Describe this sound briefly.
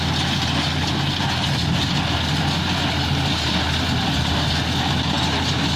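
Farm tractor's diesel engine running steadily while it pulls a small square hay baler through windrowed hay, the baler's machinery working along with it.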